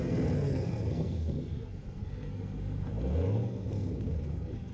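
Chevrolet Camaro's engine and exhaust rumbling as the car pulls away at low speed, with the revs rising briefly about three seconds in.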